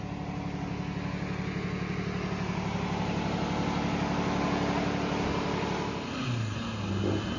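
BMW M57 straight-six twin-turbo diesel in a Nissan Patrol running steadily with the hood open. About five and a half seconds in, it changes to the engine revving under load, its pitch rising and falling as the Patrol climbs a dirt trail.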